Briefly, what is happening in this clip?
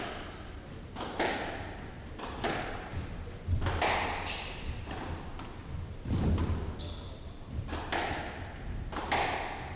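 Squash rally.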